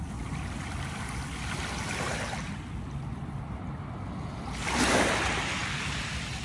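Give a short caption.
Small waves washing up a pebble beach.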